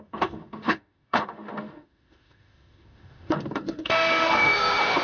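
Several sharp knocks on wood, as wooden supports are worked into a battery compartment, then a few clicks and a small electric motor starting about three and a half seconds in and running steadily with a hum.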